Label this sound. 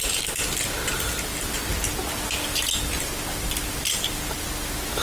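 toy car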